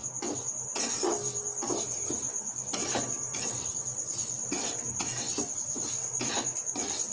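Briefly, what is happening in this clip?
Metal spatula scraping and stirring semolina being roasted in a metal kadai.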